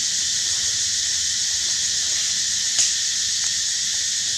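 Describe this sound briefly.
Steady high-pitched hiss with a thin steady whine under it.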